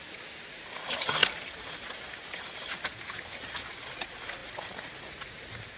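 Small electric ATV's knobby tyres rolling over loose rocks and gravel: a steady crunching with scattered knocks and clacks of stones, the loudest cluster about a second in.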